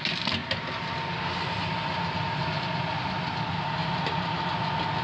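Several sharp clicks as the return-air vent grille of a central air conditioner is swung shut and latched, followed by the steady rush and hum of the system drawing air through the vent, with a faint steady whine.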